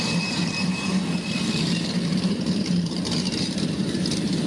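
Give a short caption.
Limited sportsman speedway cars' engines running at low revs in a steady drone as the cars roll slowly on the dirt.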